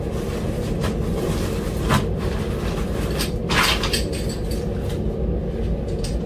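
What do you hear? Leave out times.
Rustling and swishing of thin ultralight tent fabric and stuff sacks being unpacked by hand.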